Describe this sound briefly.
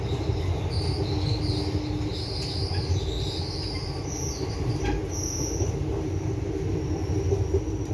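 Express passenger train running at speed, heard from inside a coach at an open doorway: a steady loud rumble of wheels on rail.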